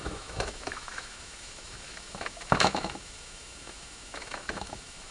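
Scattered knocks and clatter from a loaded plastic sit-on-top kayak being handled at the water's edge, with one sharper knock about two and a half seconds in.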